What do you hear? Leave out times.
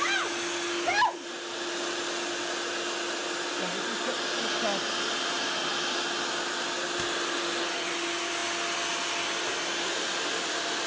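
1977 Hoover Celebrity Deluxe S3001 canister vacuum cleaner with an 1150-watt motor, running steadily: a constant hum under a loud rush of air.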